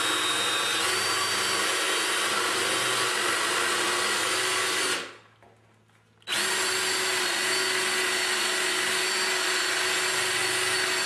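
DeWalt drill with a 7/16-inch wood bit boring into a wooden screen frame. The motor whines up to speed and runs steadily, rising a little in pitch, stops for about a second halfway through, then runs again until near the end.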